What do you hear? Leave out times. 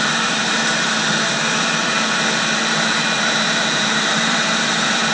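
Heat gun running on high, a steady blowing hiss with a faint low hum, as stiff plastic gauge line is drawn over its nozzle to soften and straighten it.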